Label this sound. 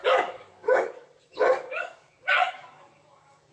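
dog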